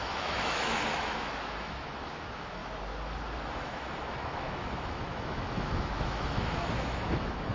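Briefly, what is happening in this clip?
Wind buffeting the microphone of a camera mounted on the outside of a moving vehicle, over road and traffic noise.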